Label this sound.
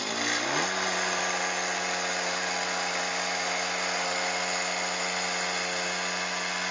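sawmill engine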